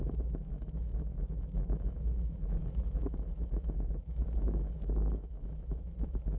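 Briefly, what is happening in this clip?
Wind buffeting the microphone of a camera riding on a bicycle, over the steady crunch and rattle of the bicycle's tyres rolling on a loose gravel road.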